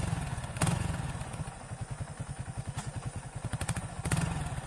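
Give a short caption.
Motorcycle engine running with a pulsing exhaust beat.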